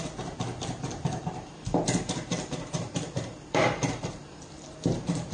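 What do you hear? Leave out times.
A large kitchen knife chopping raw salmon on a wooden cutting board.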